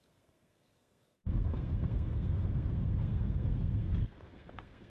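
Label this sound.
bird, vehicle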